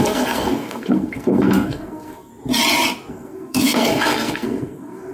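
Metal ladle stirring freshly added rice through the biryani liquid in a metal pot, scraping and clinking against the pot's sides in several uneven strokes, with a sharp clink about three and a half seconds in.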